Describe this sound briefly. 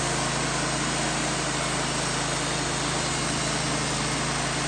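Wood-Mizer portable band sawmill running steadily, its engine humming under the hiss of the band blade sawing through an incense cedar cant.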